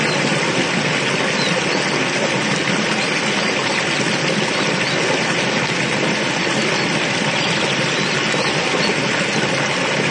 Water gently flowing in the brook.
brook, creek, flowing, liquid, relaxing, river, stream, water